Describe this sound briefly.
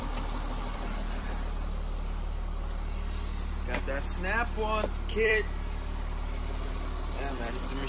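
Diesel engine of a school bus idling with a steady low hum.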